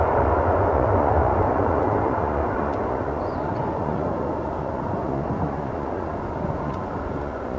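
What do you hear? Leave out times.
The four CFM56 turbofan engines of an Airbus A340-300 at takeoff thrust during its takeoff roll, heard from behind.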